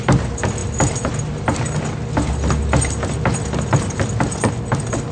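Metal lamellar armour clinking and jingling with footsteps as armoured soldiers walk: a faint run of irregular clicks, several a second.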